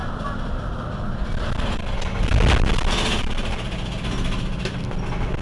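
Mercedes-Benz Citaro C2 city bus engine idling steadily at a stop, with a brief louder burst of noise about two and a half seconds in.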